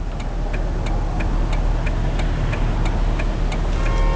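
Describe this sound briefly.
Jeep Grand Cherokee driving, its engine and road noise heard from inside the cabin, with a steady low rumble that dips briefly a few times.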